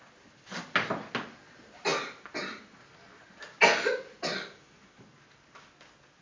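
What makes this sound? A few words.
cough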